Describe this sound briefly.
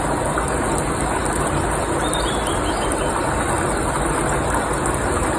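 Steady high-pitched insect chorus, like crickets trilling, over an even hiss, with a few faint short descending chirps now and then.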